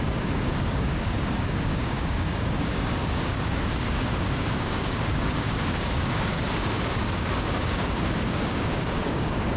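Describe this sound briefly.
Ocean surf breaking under stormy, rainy weather.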